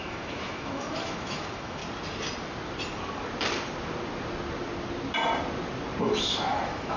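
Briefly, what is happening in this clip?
Small steel hardware (a bolt and washers) clinking and ringing against the steel track brace as it is handled and fitted, in a series of irregular metallic clinks and taps.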